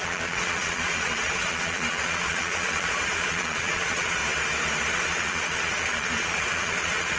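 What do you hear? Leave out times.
High-power air compressor running steadily during borewell flushing: a loud, even rush of air and water over a low, fast, pulsing engine beat.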